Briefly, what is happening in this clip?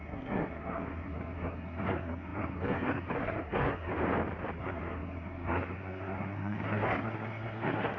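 Riding on a motorcycle: wind buffeting the microphone in irregular gusts over the steady hum of the engine.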